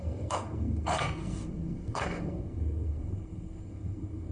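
A metal spoon scraping on a plate three times in the first two seconds or so, serving raita beside biryani.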